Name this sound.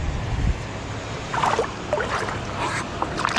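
water splash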